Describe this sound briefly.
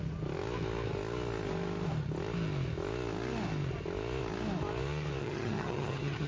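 Enduro motorcycle engine blipped and revved over and over.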